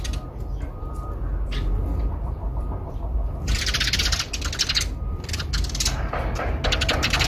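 Eurasian tree sparrows at a seed feeder: a few single chirps, then from about halfway through bursts of rapid, harsh chattering calls.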